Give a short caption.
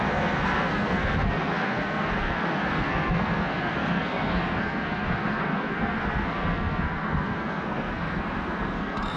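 Wind buffeting the microphone.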